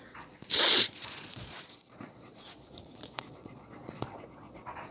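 Kangal puppies scuffling and scratching about in dry dirt, with a few faint clicks. About a second in comes a short, loud burst of noise.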